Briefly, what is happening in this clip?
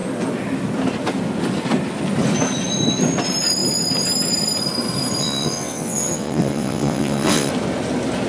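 A pair of Maryland and Pennsylvania Railroad diesel locomotives running past close by, a steady mix of engine and wheel-on-rail noise.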